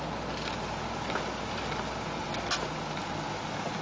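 Cab interior of a 1988 Isuzu Trooper driving in the rain: steady engine hum and wet-road tyre noise, with a single sharp tick about two and a half seconds in.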